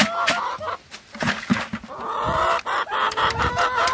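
Chickens clucking in short pitched calls, then from about two seconds in a loud, drawn-out harsh squawking call.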